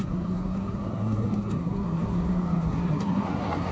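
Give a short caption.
Motorcycle engine running.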